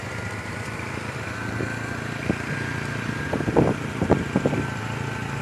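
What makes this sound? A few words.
motorcycle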